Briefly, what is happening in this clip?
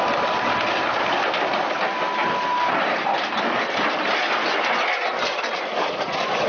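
Tank's engine and steel tracks clattering as it climbs onto a low-loader trailer.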